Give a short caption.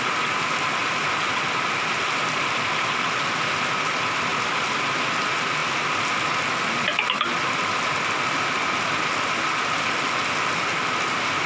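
Heavy rain pouring down, a dense, even hiss with a steady faint hum running under it.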